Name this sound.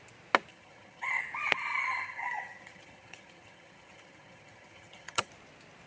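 rooster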